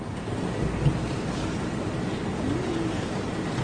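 Steady hiss and low hum of a courtroom microphone feed, with a faint knock about a second in.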